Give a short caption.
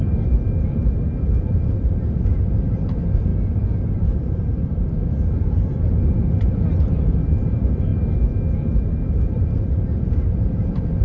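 Cabin noise of an Airbus A319 jet airliner taxiing: a steady low rumble of engines and airflow with a faint, thin high whine and occasional light clicks and rattles.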